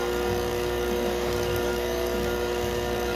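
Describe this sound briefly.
Breville 870XL espresso machine's vibratory pump humming steadily while pulling an espresso shot, the pump pressure holding very consistent.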